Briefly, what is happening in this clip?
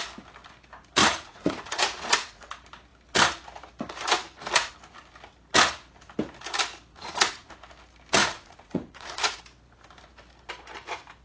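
Nerf Longstrike spring-powered dart blaster being primed with its bolt and fired again and again.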